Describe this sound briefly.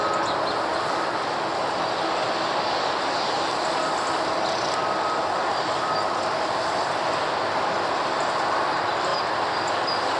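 Boeing 747-400's four jet engines heard as a steady, even rush on its landing approach, with faint short bird chirps over it.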